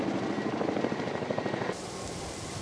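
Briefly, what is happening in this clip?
Helicopter flying.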